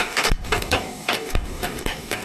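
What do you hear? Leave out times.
Cookware and utensils clattering as a meal is set up.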